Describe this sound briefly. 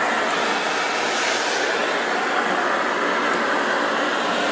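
ProTeam QuietPro backpack vacuum running on its high speed: a steady rush of motor and suction air as the floor tool moves over hardwood, with the hiss swelling briefly a couple of times.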